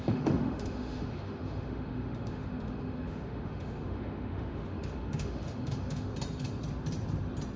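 Waveguide components of a microwave test bench being handled as the directional coupler's ports are interchanged: two sharp knocks about half a second in, then a run of light clicks and rattles in the last few seconds, over a faint steady hum.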